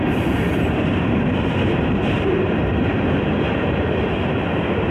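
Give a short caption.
CSX freight train's open-top hopper cars rolling past close by: a steady, loud rumble of steel wheels on rail that neither builds nor fades.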